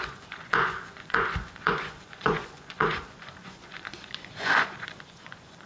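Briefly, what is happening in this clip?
Kitchen knife chopping on a wooden cutting board.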